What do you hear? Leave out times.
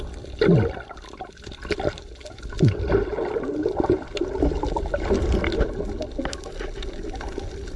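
Water gurgling and sloshing, muffled and low, with scattered knocks.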